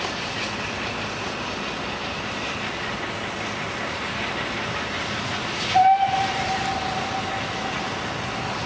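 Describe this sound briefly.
Four-cylinder Southern Railway Lord Nelson class steam locomotive No. 850 pulling away with its train under steam, with a steady hiss.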